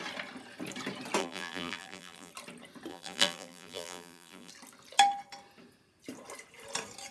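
Water poured from a steel bowl into an open pressure cooker of curry, with a ladle stirring and knocking against the metal. A sharp metal clink about five seconds in rings briefly.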